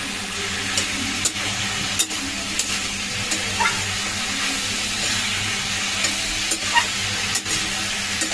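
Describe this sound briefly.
Potato and brinjal pieces sizzling as they fry in a steel kadai, with a metal spatula clicking and scraping against the pan as they are stirred.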